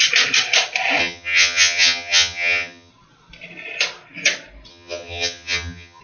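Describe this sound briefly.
Small magnetic balls (neodymium ball magnets) clicking and clacking as blocks of them are snapped together and pushed into place by hand.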